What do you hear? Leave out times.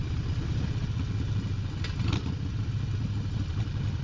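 Harley-Davidson Forty-Eight XL1200X's 1200 cc V-twin running through a Vance & Hines full exhaust system, its note dipping and rising with the throttle.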